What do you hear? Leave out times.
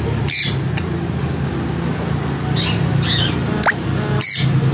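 Sun conures giving short, sharp squawks, a dozen or so scattered through, some falling in pitch, over a steady low hum.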